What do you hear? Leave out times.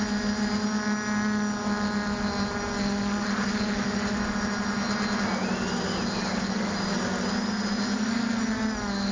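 Lumenier QAV400 quadcopter's brushless motors and propellers buzzing in flight, heard from a camera on its frame, the pitch wavering up and down as the throttle changes.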